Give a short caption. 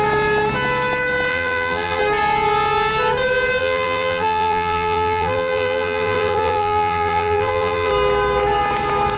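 Vehicle horns and a two-tone siren from a convoy of forestry trucks, sounding without a break.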